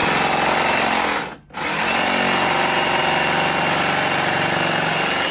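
Corded jigsaw cutting wood, running in two stretches with a brief stop about one and a half seconds in.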